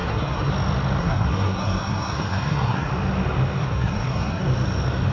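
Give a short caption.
Boeing 737's jet engines running at taxi power: a steady rumble and roar.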